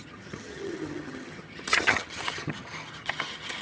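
Plastic crackling and sharp clicks as a thin 3D-pen plastic shape is peeled off a plastic sheet, loudest about two seconds in. A brief hum falling in pitch comes about half a second in.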